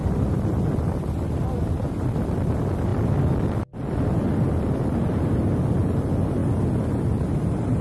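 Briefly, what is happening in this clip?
Long-tail mud motor running at speed, pushing a flat-bottomed boat upriver, with steady engine hum, water spray and wind on the microphone.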